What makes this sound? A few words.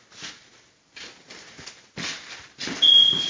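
footsteps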